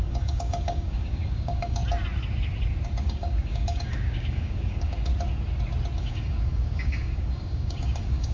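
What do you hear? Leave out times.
Japanese pygmy woodpecker pecking at tree bark: irregular runs of quick, sharp taps.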